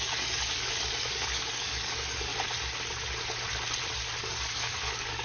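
Food deep-frying in hot oil: a steady sizzling hiss that cuts off abruptly at the end.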